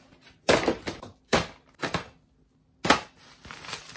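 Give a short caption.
Cardboard shipping box being unpacked: packing paper and plastic wrap crinkling, rustling and tearing in a series of sharp crackles.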